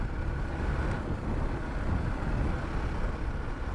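Yamaha FZ-V3 motorcycle's 149 cc single-cylinder engine running steadily while cruising at about 56 km/h, mixed with steady road and wind noise.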